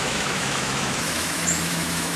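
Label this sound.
duck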